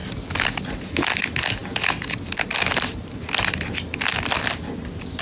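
A plastic 3x3 Rubik's cube being turned by hand through a corner-swapping algorithm (R' D R' U2 R D' R' U2 R2): a run of quick, irregular clicks and clacks as the layers snap round.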